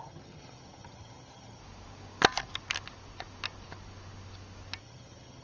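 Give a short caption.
Steady low hum with a few short, sharp clicks and taps.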